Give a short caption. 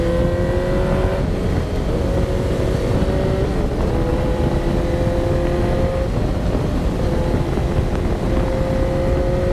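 Motorcycle engine running at a steady cruise, its note rising and falling a little, with wind noise on the microphone.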